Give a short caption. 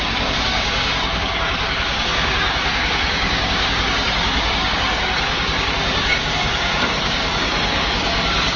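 Band sawmill running and sawing lengthwise through a wadang log, a steady mechanical noise of the blade and drive with the wood being cut.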